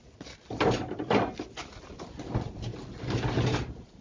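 Knocks and scrapes of a wooden block being moved into place on gravel, with crunching boot steps on the gravel. There are a few separate knocks and a longer scrape near the end.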